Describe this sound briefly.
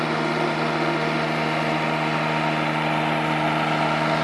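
McConnell Robocut remote-controlled slope mower running steadily as it mows grass with its flail head, a constant engine hum.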